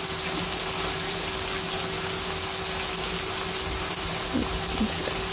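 Pork sausage patties sizzling steadily in a frying pan, over a steady low hum.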